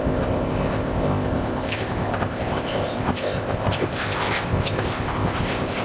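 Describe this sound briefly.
Boat motor running steadily, with wind buffeting the microphone and water noise.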